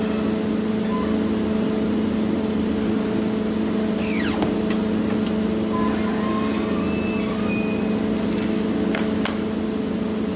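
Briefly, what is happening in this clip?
1997 Polar 115 guillotine paper cutter system running with a steady machine hum.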